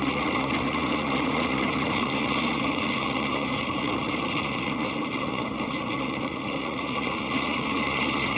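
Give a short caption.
Dune buggy engine running steadily while the buggy drives along a dirt road.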